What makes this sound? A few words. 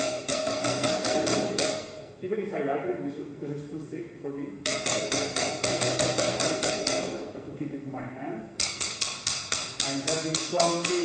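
metal disc on drum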